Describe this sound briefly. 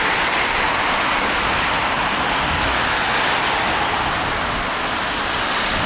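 Steady city road traffic: cars passing on a busy multi-lane street, a continuous rush of tyres and engines that swells as vehicles go by.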